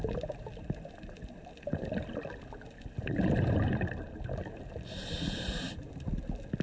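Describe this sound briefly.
Scuba diver breathing through a regulator underwater.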